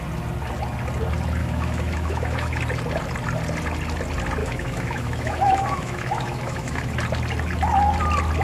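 Water trickling and splashing down a small artificial rock cascade over a steady low hum, with a few short chirps in the middle and later on.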